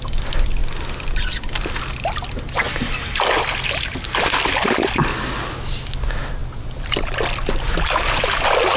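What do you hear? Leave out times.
Water sloshing and splashing against a small fishing boat, in several short loud swells, over a steady low hum.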